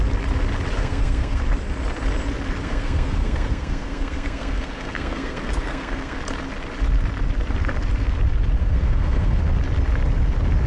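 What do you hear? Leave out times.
Wind rushing over the microphone of a mountain bike rider descending at speed, with scattered clicks and rattles from the rough road.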